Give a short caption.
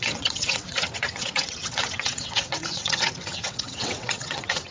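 Water jet of a small fountain spouting up and falling back into its shallow basin: a steady patter of irregular splashes and drips.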